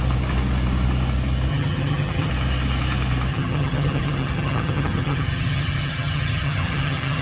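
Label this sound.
diesel engine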